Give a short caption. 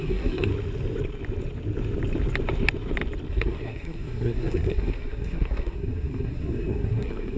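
Mountain bike descending a rough forest trail at speed, heard through a handlebar-mounted action camera: a steady dull rumble of tyres and wind on the microphone, with frequent sharp knocks and rattles as the bike hits roots and bumps.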